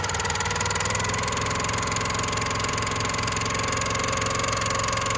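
Small single-cylinder gasoline engine of a 25-ton log splitter running steadily just after a cold start, warming up. Its pitch rises a little about a second in, then holds steady.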